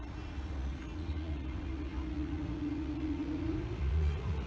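X'Trapolis electric train accelerating: its traction motors give a steady electric whine that starts rising in pitch a little over halfway through as the train gathers speed, over a low running rumble.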